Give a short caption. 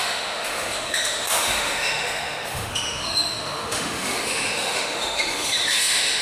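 Badminton rally: sharp racket strikes on the shuttlecock.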